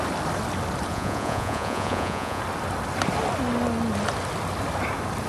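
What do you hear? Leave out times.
Wind blowing on the microphone over the steady wash of small sea waves.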